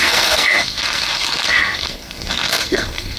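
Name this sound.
plastic bag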